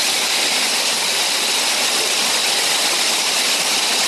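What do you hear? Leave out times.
Steady rush of a creek flowing over rocks.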